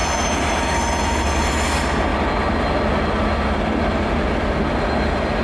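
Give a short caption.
A diesel-locomotive-hauled passenger train moving slowly through the station, its wheels squealing on the curved track under a steady low engine drone.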